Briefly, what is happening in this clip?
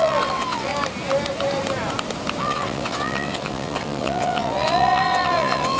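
People cheering and whooping in long drawn-out calls, several voices overlapping, over a steady wash of surf and wind.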